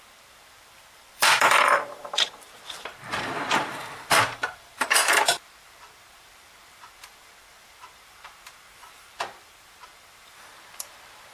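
A cutlery drawer opened and metal cutlery clattering and clinking as a fork is picked out, in a burst of loud rattles lasting about four seconds. Later come a couple of faint light clicks.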